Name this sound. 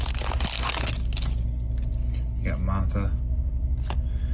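foil wrapper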